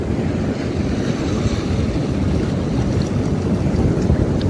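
Wind buffeting the microphone in a steady low rumble, with waves washing on the shore behind it.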